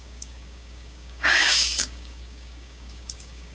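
A single audible breath from a woman, picked up close by her headset microphone about halfway through, followed by a small mouth click; otherwise near silence.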